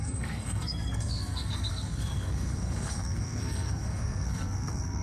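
Steady high-pitched insect chorus drones on without a break, with a few brief higher chirps about a half to one and a half seconds in.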